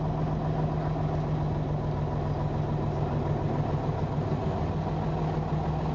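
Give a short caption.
A vehicle's engine idling.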